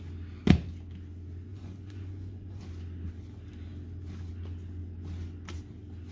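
Flour-tortilla dough being kneaded by hand on a granite countertop: soft pressing and pushing with scattered faint knocks, and one sharp knock about half a second in. A steady low hum runs underneath.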